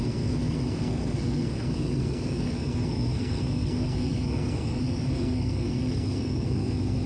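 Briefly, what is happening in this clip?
Cabin noise of an ATR 72 turboprop airliner on approach to land: the engines and propellers make a loud, steady drone with low humming tones.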